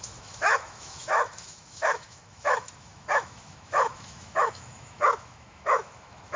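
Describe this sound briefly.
Vizsla-Weimaraner dog barking at a cat up a tree.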